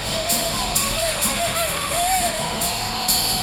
Opposed to nuclear power plant construction, Sony PCM D50 + Soundman OKM II